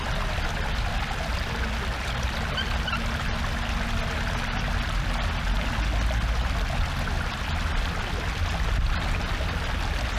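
Steady rushing of water by a park pond, with a low rumble of wind on the microphone and a few short high chirps about three seconds in.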